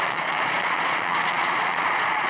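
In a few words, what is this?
applause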